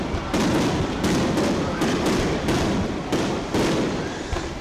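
Aerial fireworks shells bursting in quick succession, about two loud booms a second, each trailing off before the next.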